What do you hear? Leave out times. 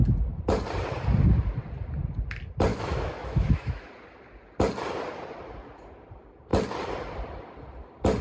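Rifle shots at a shooting range.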